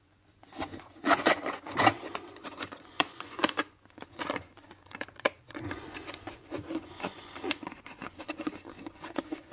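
Hard clear plastic blister packaging being flexed and pried apart by hand, crackling and clicking irregularly. It starts after almost a second of quiet, with the sharpest snaps around one and a half to two seconds in.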